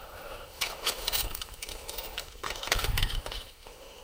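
Footsteps and rustling through tall grass and brush, with scattered light clicks.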